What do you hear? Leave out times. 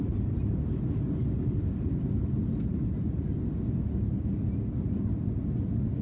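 Airliner on its takeoff roll, heard from inside the cabin: a loud, steady low rumble of the engines at takeoff power and the wheels on the runway.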